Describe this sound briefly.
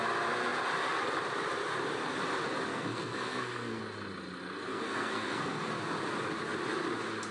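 Off-road 4x4's engine revving under load.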